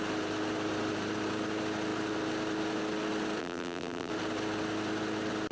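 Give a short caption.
Honda HR215 lawn mower's single-cylinder engine running steadily at a low speed.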